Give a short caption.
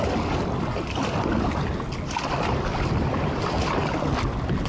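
Wind buffeting the microphone over water splashing and slapping against a small craft riding ocean swell, with many short sharp splashes and knocks throughout.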